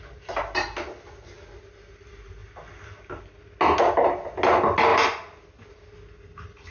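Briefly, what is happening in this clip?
Potter working at an electric pottery wheel, which hums faintly and steadily throughout. Over the hum come short splashing and clattering handling sounds.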